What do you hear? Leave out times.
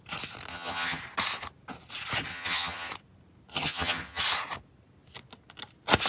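Sheets of printed paper and postcard stock being picked up, shuffled and leafed through one by one.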